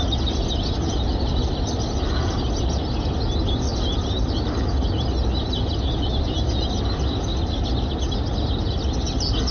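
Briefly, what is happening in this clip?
Small birds chirping continually over a steady low background rumble.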